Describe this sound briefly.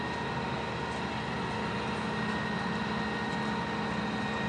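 Csepel RF 20 radial drilling machine running steadily, its motor and gearbox giving an even mechanical hum with a thin, steady whine over it.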